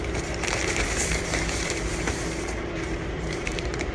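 Rustling and crinkling of plastic packaging and clothing being handled, with small ticks and crackles, over a steady low hum.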